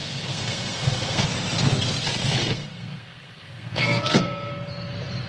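Valiant Charger driving with steady engine and road noise, which falls away a little past halfway as the car pulls up. A few clicks and a brief high ringing squeal follow near the end.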